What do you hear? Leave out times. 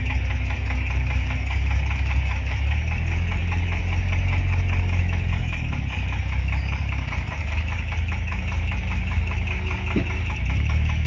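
Small Komatsu wheel loader's engine running under work, its pitch rising and falling again and again as it digs into the sand pile and lifts the bucket.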